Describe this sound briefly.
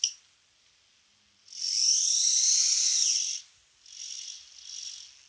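Hobby servo motors in a robot arm whining in bursts as the joints move: a brief clicking first.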